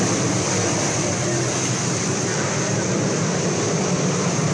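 A field of southern sport modified dirt-track race cars running laps together: a loud, steady drone of many V8 race engines at speed.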